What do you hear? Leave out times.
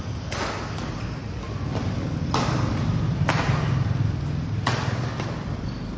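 Badminton rackets striking a shuttlecock in a fast doubles rally.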